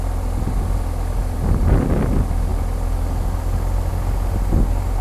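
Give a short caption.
BMW R1250 GS Adventure's boxer-twin engine running steadily as the motorcycle rides along a gravel road, heard from the rider's camera.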